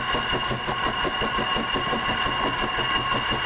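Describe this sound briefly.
Narrow-gauge K-27 2-8-2 steam locomotive running along the track, heard from its front headlight: a steady rumble with a fast, even pulsing and a constant high whine.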